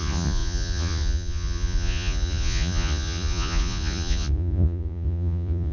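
Kitchen tap running into a stainless steel sink, the water splashing over a salted mackerel fillet as the salt is rinsed off. The water stops abruptly about four and a half seconds in, leaving a low hum and a single click near the end.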